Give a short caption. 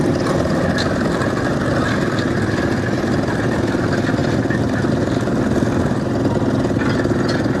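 The engines of a drum concrete mixer and a bucket hoist running steadily, with a few sharp knocks and clanks.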